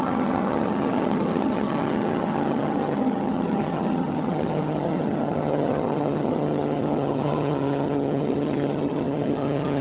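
Auto race motorcycles' 600 cc twin-cylinder engines running loud and steady as the bikes lap the oval track.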